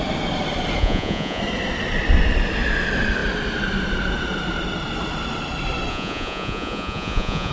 Nürnberg, HbF, U3
arrival of the new full automatic metro "U3" in nürnberg.